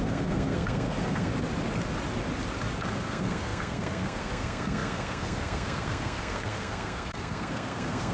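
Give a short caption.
Steady heavy rain with low rolling thunder.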